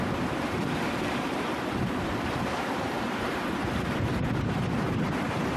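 Ocean waves breaking on rocks offshore, heard as a steady rushing surf. Wind buffets the microphone in irregular low rumbling gusts, strongest about four to five seconds in.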